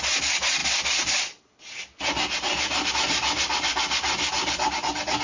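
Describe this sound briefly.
Sandpaper rasping against the rusty steel blade of a foxtail handsaw in quick back-and-forth hand-sanding strokes, taking the rust off.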